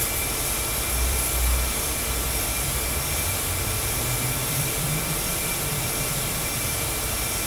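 Steady low rumble with a hiss of background noise, unchanging throughout.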